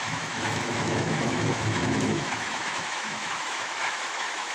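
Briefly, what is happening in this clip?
Steady downpour of rain on garden plants and into a water-filled rain barrel.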